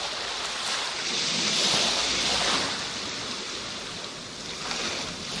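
Sea surf breaking and washing up a sandy beach, a steady rushing hiss that swells and eases with the waves, loudest about one and a half seconds in.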